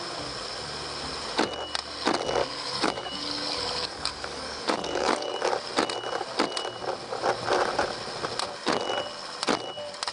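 A string of rifle shots fired from a helicopter at running hogs, a dozen or more at irregular spacing, sometimes two or three a second, over the steady noise of the helicopter and rushing wind.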